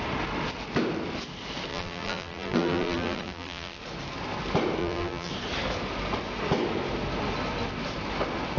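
Plastic shrink film rustling and crinkling as it is handled and threaded on a shrink-wrap machine, with scattered small clicks and knocks.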